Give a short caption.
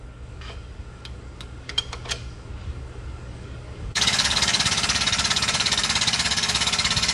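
Air-over-hydraulic pump of a 50-ton pneumatic/hydraulic shop press running with a loud, rapid pulsing as it drives the ram down to dimple a lightening hole in aluminum sheet.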